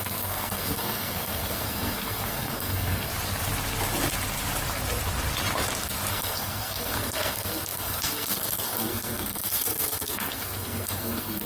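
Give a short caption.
Hot oil sizzling steadily around crumbed potato-and-poha bites frying in a pan.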